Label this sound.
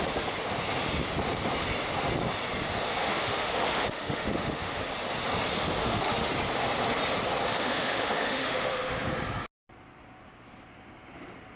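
freight train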